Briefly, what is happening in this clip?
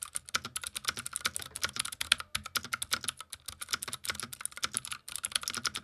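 A few low handling bumps as the microphone is set in place.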